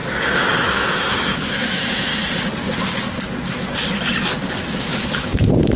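Eating noises as a cooked crocodile is torn apart and bitten: hissing, wet sucking and crunching. From about five and a half seconds in, burning field stubble crackles, with wind rumbling on the microphone.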